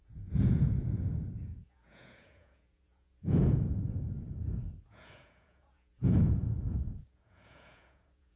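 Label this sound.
human breathing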